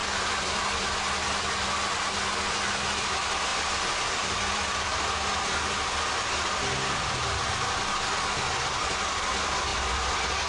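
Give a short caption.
Gear-cutting machine running steadily as a cutter on a horizontal arbor cuts spur-gear teeth into a steel blank under a drip of cutting oil.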